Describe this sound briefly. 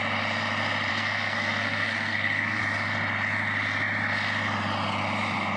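AGCO White 6175 Workhorse tractor's diesel engine running steadily while pulling a grain cart, with a steady high whine over the engine.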